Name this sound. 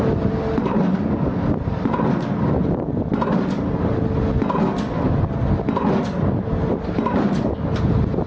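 pile driver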